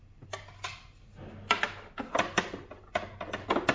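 A run of sharp clicks and light knocks, about a dozen, bunched in the second half, from hands handling a Gaggia Viva Deluxe espresso machine.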